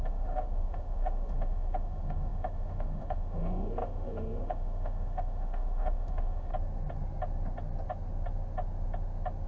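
Truck cab turn-signal indicator ticking steadily, about three clicks a second, over the low hum of the idling diesel engine. About three and a half seconds in, a brief tone slides up and down twice.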